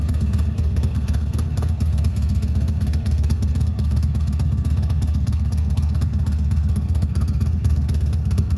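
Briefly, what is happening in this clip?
Buell XB12S Lightning's 1203 cc air-cooled V-twin idling steadily, with no revving.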